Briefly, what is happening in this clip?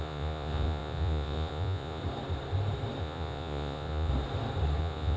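Steady, low mechanical rumble of workshop background machinery, swelling and dipping unevenly, with a faint constant high hum over it.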